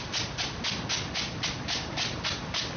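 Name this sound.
spray bottle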